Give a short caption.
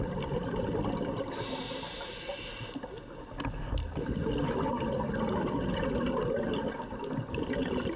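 A scuba diver's own regulator breathing underwater.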